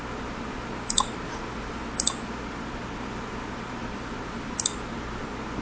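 Three computer mouse clicks, spaced irregularly, over a near-silent room.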